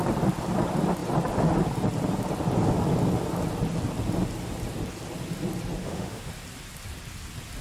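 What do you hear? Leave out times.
Steady rain with thunder.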